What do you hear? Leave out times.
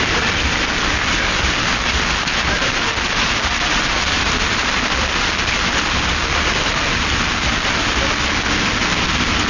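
Steady rain falling, with scattered individual drops heard as sharp clicks above the even hiss.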